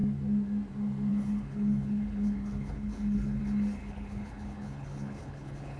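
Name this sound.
paintbrush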